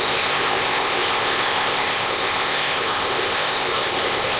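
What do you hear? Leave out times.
Ryobi corded drill in hammer mode boring into a masonry wall: a loud, steady motor whine.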